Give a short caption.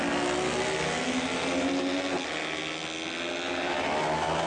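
Racing motorcycle engines running at high revs, several at once, their pitch rising and falling as they pass and change gear.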